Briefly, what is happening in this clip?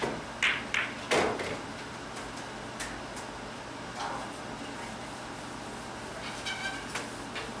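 Pool balls clicking and knocking on a billiard table during a shot.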